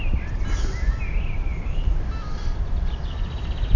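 Birds singing short, warbling chirps over a steady low rumble of wind on the microphone, with a quick run of rapid ticks near the end.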